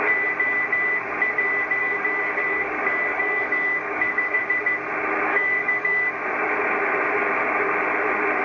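Morse code signal heard through a Kenwood TS-680S transceiver's speaker on the 6-metre band: a single high beat tone keyed on and off in dots and dashes over steady band hiss. The keying stops about six seconds in, leaving only the receiver hiss.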